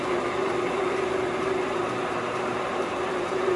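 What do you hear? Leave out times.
Herbert 9C-30 combination turret lathe running: a steady mechanical whir with a constant hum, holding an even level throughout.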